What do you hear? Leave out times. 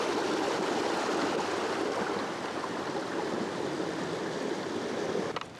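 Small rocky woodland brook rushing and tumbling steadily over boulders.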